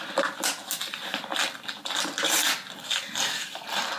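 Packaging being crinkled and torn open by hand: irregular crackling rustles and sharp snaps, the loudest about two and a half seconds in.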